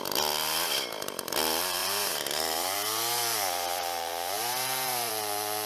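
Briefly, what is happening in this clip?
Gas chainsaw cutting through a felled log, its engine pitch rising and sagging again and again as the chain works through the wood.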